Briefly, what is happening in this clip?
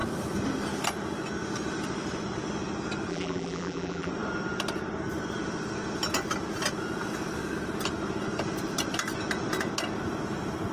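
Hand tools clicking and tapping on metal parts, many short sharp knocks scattered throughout, over a steady engine-like hum.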